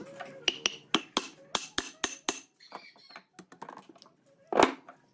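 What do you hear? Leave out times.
Steel chisel chopping and paring a round mortise into a dry tree-trunk log: a series of sharp wooden taps and knocks.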